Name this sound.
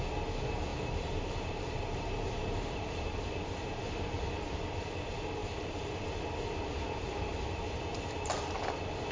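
machinery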